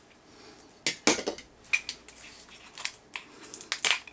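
A Funko Soda can being handled and opened by hand: a few sharp, irregular clicks and crinkles, with a small cluster near the end.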